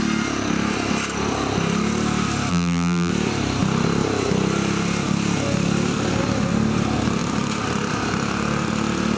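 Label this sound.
lawn tractor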